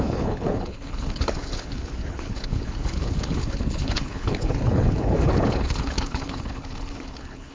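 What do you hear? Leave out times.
Mountain bike descending a dirt and gravel trail at speed: wind buffeting the microphone over the rumble of the tyres, with frequent knocks and rattles from bumps in the trail.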